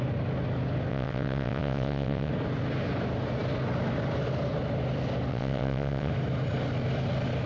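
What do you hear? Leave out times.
Norfolk Southern diesel locomotives hauling a coal train around a curve, their engines running with a steady low drone over the rumble of the cars.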